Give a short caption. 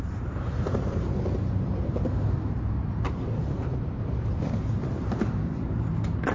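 Skateboard wheels rolling on concrete with a steady rumble, broken by three sharp clacks of the board.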